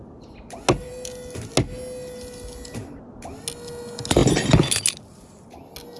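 Sharp metallic clicks and clinks of the steel bolt hanger and pulling link knocking against each other and the granite, with single knocks about one and two seconds in and a quick cluster about four and a half seconds in. A steady mid-pitched hum starts and stops between the knocks.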